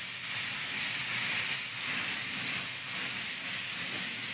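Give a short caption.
Gravity-feed compressed-air spray gun hissing steadily as paint is sprayed onto a car bumper.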